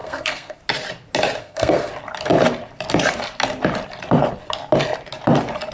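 A metal spoon stirring frozen cubes of goat milk and prickly-pear gel in a plastic jug, scraping and knocking about twice a second as caustic soda pearls are dissolved into them for a soap lye solution.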